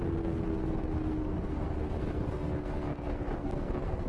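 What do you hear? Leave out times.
Yamaha YZF-R3's parallel-twin engine running through an Akrapovic full exhaust while accelerating at highway speed.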